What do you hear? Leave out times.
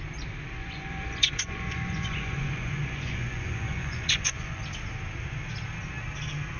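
Kittens meowing.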